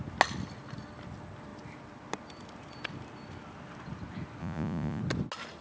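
A single sharp crack about half a second in, then quiet outdoor ambience with a few faint ticks. A low rumble of wind on the microphone swells shortly before the sound cuts off suddenly near the end.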